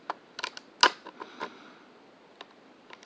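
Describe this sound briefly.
Scattered small clicks and taps of plastic and die-cast toy truck parts being handled and fitted by hand.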